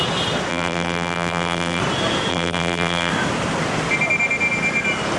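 Busy street traffic: a steady din of engines and motor scooters, with vehicle horns sounding briefly several times, the longest toot near the end.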